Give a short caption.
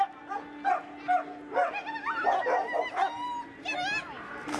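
A dog barking excitedly in a string of short high yips and whines.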